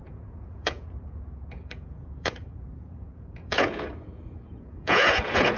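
Sharp clicks as a screwdriver taps and sparks across a riding mower's electric starter terminal, followed by two short bursts of the starter motor engaging when fed 12 volts directly, the second lasting almost a second: the starter itself works, pointing to a failing starter solenoid.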